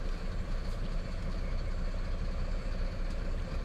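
Mercedes-Benz Atego truck's diesel engine running steadily, heard from inside the cab, where its straight-through exhaust is muted.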